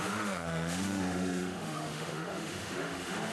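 Motocross bike engines revving hard, their pitch rising and falling with throttle and gear changes as racers approach over the jumps.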